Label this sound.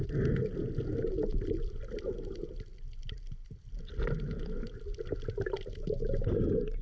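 water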